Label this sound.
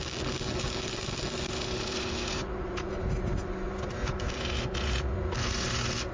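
welding arc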